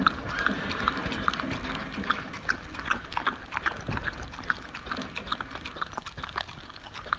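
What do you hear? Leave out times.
A boxer dog licking and smacking its mouth and tongue on sticky peanut butter.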